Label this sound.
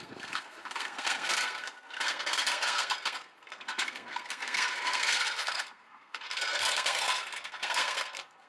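hand tools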